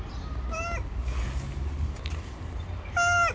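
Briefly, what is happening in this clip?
Tabby stray cat meowing over and over for food.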